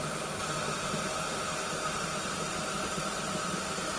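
Tap water running steadily from a kitchen faucet into a plastic gallon jug, filling it.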